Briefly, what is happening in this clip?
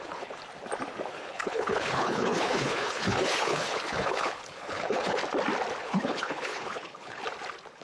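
Hooked coho salmon thrashing and splashing at the surface of a river while being played on a line, over the gurgle of running water.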